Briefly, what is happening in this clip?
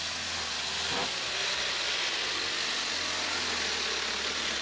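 Isuzu Traga light truck's diesel engine running as the truck drives past close by, with tyre hiss on the rough gravel road growing louder as it passes.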